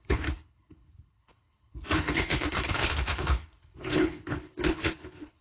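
A deck of oracle cards being shuffled by hand: a sharp tap, a pause, then a rapid run of card clicks for about a second and a half, followed by a few more slaps of the cards.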